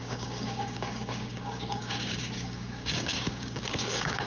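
Pen writing on notebook paper, a faint scratching. About three seconds in come a few sharp clicks and taps as the notebook is handled.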